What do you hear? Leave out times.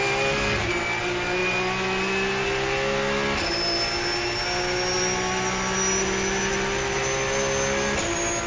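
A Porsche Carrera Cup race car's flat-six engine at full throttle, heard from inside the cockpit.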